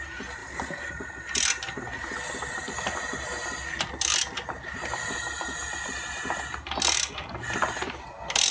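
Ratchet wrench clicking as the crankshaft of a 1.2 12V three-cylinder engine (AZQ/BME) is turned over by hand, with a few short hissing bursts in between.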